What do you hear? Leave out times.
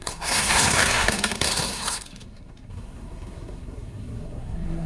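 Car tyre rolling over a hard plastic toy dinosaur and crushing it.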